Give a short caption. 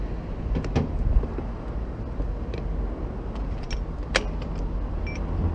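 Clicks and knocks of a cordless drill and drill bit being handled and the bit fitted into the drill's chuck.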